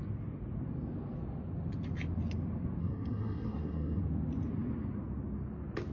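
Steady low rumble of traffic that swells around the middle, with a few light clicks and one sharp click about six seconds in.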